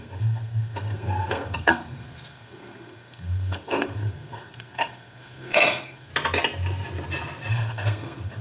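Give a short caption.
Small metal clicks and scraping as a bandsaw's side blade guide is positioned by hand and its set screw tightened with a hex key.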